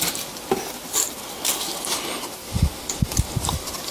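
Dry elm-leaf bedding in a worm bin crackling and rustling in short sharp clicks as a wooden stick is worked through it, then a quick run of dull low thumps about three seconds in, the loudest sounds.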